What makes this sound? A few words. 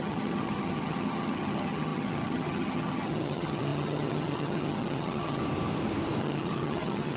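machinery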